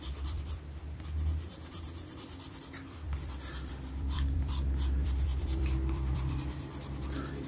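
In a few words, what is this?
pencil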